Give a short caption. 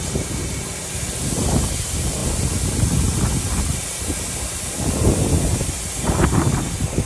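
Wheat grain pouring from an overhead bin into a metal weigh hopper.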